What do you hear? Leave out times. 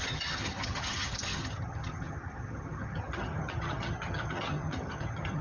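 Butter sizzling and crackling as it melts in a hot nonstick frying pan.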